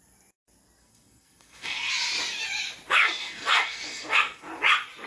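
A dog barking: a rough, noisy sound about one and a half seconds in, then sharp barks repeated about twice a second.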